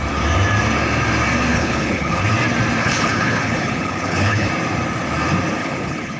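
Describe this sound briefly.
Heavy diesel truck engines running as trucks manoeuvre slowly. A tractor unit pulling a trailer loaded with two 20-foot shipping containers passes close by in the latter part, and its low engine rumble is the loudest sound.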